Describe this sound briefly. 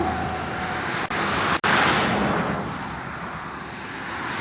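Road traffic: several cars passing one after another, the sound swelling and fading each time.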